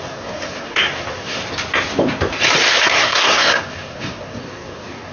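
Strudel dough and a wooden rolling pin being handled on a floured worktop: a sharp knock about a second in, then about a second of rough scraping, rustling noise near the middle.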